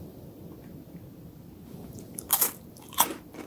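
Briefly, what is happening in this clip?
Close-miked crunchy chewing of a wafer ice cream cake, an irregular run of crisp crackles throughout.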